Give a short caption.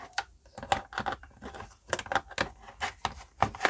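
Irregular small clicks and ticks of an adjustable spanner fitting onto and turning the mounting nut of a volume potentiometer, tightening it into a plastic radio case.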